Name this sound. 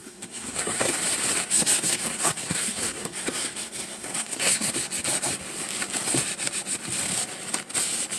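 paper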